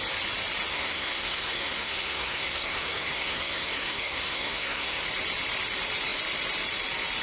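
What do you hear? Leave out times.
Band sawmill running steadily, its blade sawing lengthwise through a teak log.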